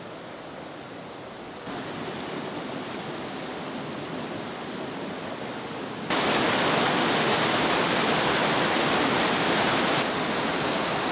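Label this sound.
river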